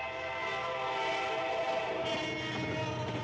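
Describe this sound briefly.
Diesel locomotives of Egyptian passenger trains sounding their horns in repeated blasts over the steady drone of their engines. After a cut, a train passes with engine and wheel noise, the drone dipping and rising in pitch as it goes by.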